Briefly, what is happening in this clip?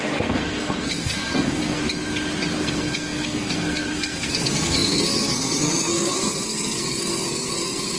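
Tissue-paper embossing and glue-lamination machine running with a steady mechanical clatter and hiss.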